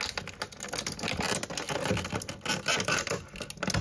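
Plastic packaging being handled as small spare plastic hands are taken out of it: an irregular run of sharp clicks, crinkles and rustles.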